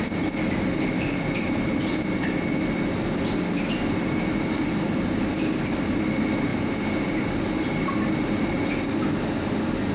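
Watson-Marlow peristaltic chlorine dosing pump running steadily during a flow calibration, a low hum with a thin high tone over it and scattered faint ticks.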